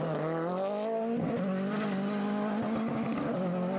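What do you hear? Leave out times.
Rally car engines revving hard across three short passes, their pitch repeatedly climbing and dropping with gear changes and lifts off the throttle.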